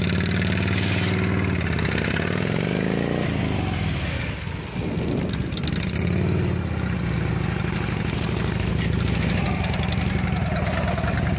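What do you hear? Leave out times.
Police touring motorcycle's engine running at low speed through tight cone turns. The revs rise and fall as the rider works the throttle.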